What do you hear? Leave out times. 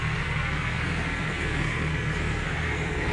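Four-wheel-drive SUV's engine running steadily at low revs as the vehicle crawls over rocks on an off-road track.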